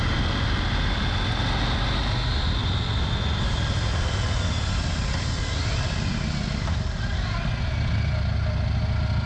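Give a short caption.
Motorcycle engine under way with wind rush, its pitch rising and falling with the revs.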